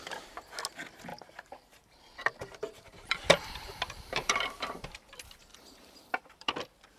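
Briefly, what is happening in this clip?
Camping gear being taken down and packed.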